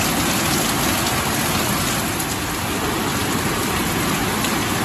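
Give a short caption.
Heavy rain pouring onto broad tree and garden leaves: a steady hiss of drops pattering on foliage.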